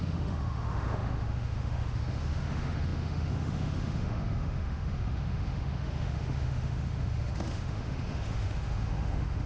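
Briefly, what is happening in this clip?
Harley-Davidson air-cooled V-twin engine running under way, its low note shifting up and down a few times with the throttle and gears.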